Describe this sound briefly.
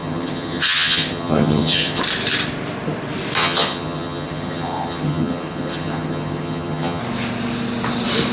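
A few sharp clicks of instruments being handled.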